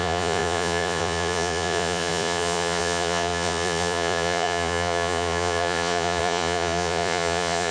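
Shinkansen train running along an underground station platform: a steady rolling noise with a steady whine over it.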